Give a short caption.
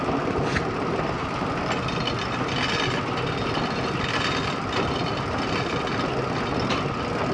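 Steam-powered sawmill running steadily: the steam engine and belt-driven circular saw turn over with a constant mechanical din and a steady tone, with a few short knocks from the carriage and machinery.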